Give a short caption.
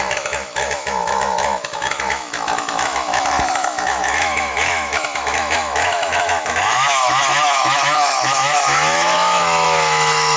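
Echo 452VL two-stroke chainsaw running.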